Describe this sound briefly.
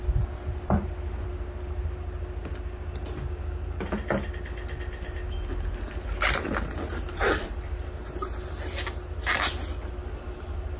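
Clear plastic shrink wrap crinkling and tearing as it is peeled off a cardboard box, in short bursts.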